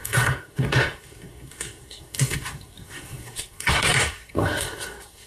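Small hard clicks and clacks of metal tools and lock parts being picked up and handled on a workbench, about half a dozen separate knocks with the loudest about three and a half seconds in.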